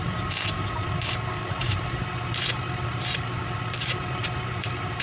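Stick arc welding on a square steel tube chair frame: short crackling bursts of the arc about every two-thirds of a second over a steady low hum from the welding machine.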